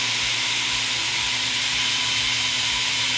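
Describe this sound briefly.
Small brushless motor spinning the impeller of a portable vacuum stencil holder, a steady rush of air with a faint whine, pulling suction to hold a solder-paste stencil down.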